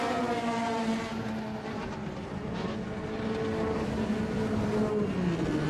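Street-legal racing cars' engines running hard at high revs on the circuit. The pitch sinks about five seconds in and climbs again near the end.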